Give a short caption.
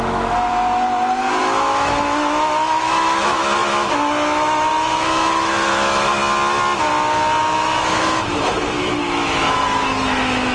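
Lamborghini Huracán Super Trofeo's V10 engine at racing speed, heard from inside the cockpit: its pitch climbs through the gears and drops sharply under braking and downshifts, several times over.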